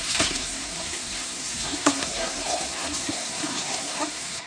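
Payesh simmering in an aluminium pot over a gas burner: a steady bubbling hiss. A single sharp click comes about two seconds in.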